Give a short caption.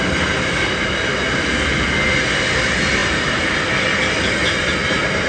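Wagons of a long freight train rolling past close by.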